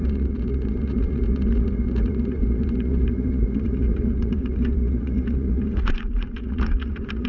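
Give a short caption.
Scooter running steadily along a street, its motor and the road giving a continuous low rumble.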